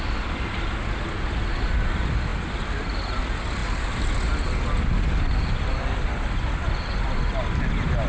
Tamsui District, New Taipei City - Take a walk
Walking along the track beside the MRT, Take a walk, Bicycle voice, MRT trains
Please turn up the volume a little. Binaural recordings, Sony PCM D100+ Soundman OKM II
New Taipei City, Taiwan, 5 April 2014, 18:31